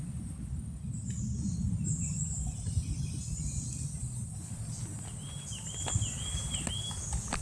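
Outdoor ambience: a steady high insect drone over a low rumble of wind and handling on the microphone. About five and a half seconds in, a bird gives a quick run of four or five repeated chirps, and near the end come a couple of sharp knocks as wooden sticks are set against the charred coconut on the fire.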